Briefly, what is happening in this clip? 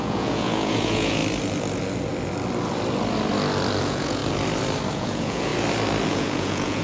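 Several dirt-oval racing karts with clone single-cylinder four-stroke engines running hard as they lap.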